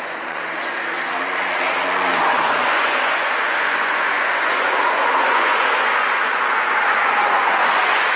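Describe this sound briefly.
Freight train cars rolling past on the rails, open-top hopper cars and tank cars.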